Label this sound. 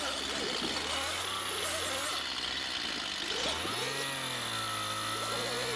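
engine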